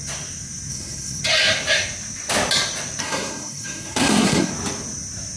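Metal kitchenware clattering as a steel tray of bowls is handled and set down on a pot: a few knocks and scrapes, the loudest about four seconds in. A steady high insect trill, like crickets, runs behind.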